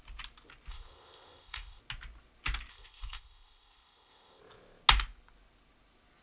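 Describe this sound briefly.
Typing on a computer keyboard: scattered, irregular keystrokes with dull low knocks under them.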